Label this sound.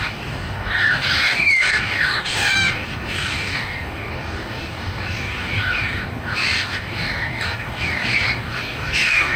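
parrot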